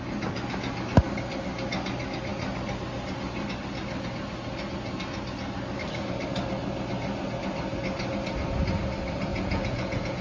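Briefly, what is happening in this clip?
Metal lathe running steadily while it turns an Echo 590 chainsaw cylinder held on a wooden mandrel.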